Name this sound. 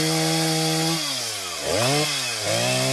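chainsaw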